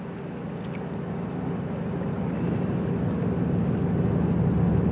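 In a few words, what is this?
boat engine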